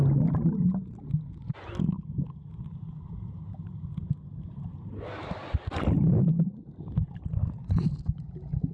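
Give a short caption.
Wave-pool water heard through a phone microphone held underwater: a muffled, low rumbling and gurgling.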